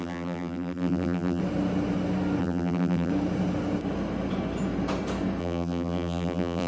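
Glass-door drinks refrigerator humming steadily, a low mechanical drone with two held low tones. It gets louder about a second in and drops back at the very end.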